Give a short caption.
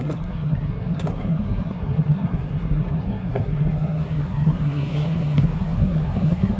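An old wooden door being handled by hand: a scattered series of sharp clicks and knocks of wood and latch.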